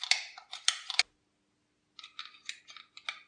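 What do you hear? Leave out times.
Old aluminium injection syringe handled in a gloved hand.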